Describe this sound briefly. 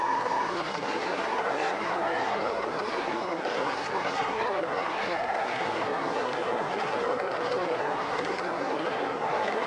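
Amtrak passenger train led by an E60 electric locomotive passing close at speed: a loud, steady rush of steel wheels on rail and moving cars that holds level throughout, recorded through a Super 8 camera's built-in microphone.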